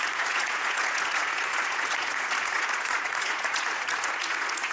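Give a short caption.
Concert audience applauding steadily.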